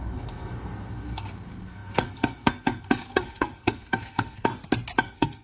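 Claw hammer striking repeatedly: a single blow about a second in, then fast, even blows at about four a second from about one and a half seconds in.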